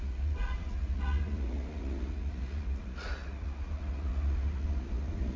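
Steady low engine and road rumble inside a Suzuki car's cabin as it creeps through traffic, the engine note rising and falling gently. Two short horn beeps sound about a second in.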